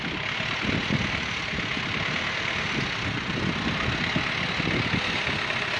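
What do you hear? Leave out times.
Diesel engines of a farm tractor and a telehandler running steadily.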